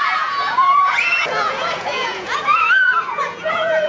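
A crowd of children shouting and squealing at play, many high voices overlapping, with loud shrieks about a second in and again around three seconds in.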